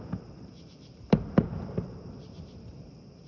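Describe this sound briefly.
Aerial fireworks shells bursting, a series of sharp booms each trailing off in a rumble.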